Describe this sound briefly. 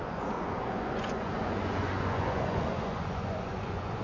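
Steam locomotive, a 1927 Vulcan 0-4-0T saddle tank, working with a steady rush of steam and exhaust that grows slightly louder, with a few short clicks.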